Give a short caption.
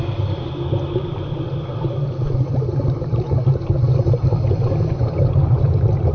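Muffled underwater sound of a person breathing through a snorkel.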